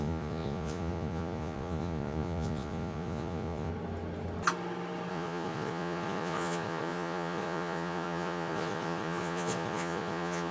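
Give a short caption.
Steady indoor hum with a few light clicks and handling noises.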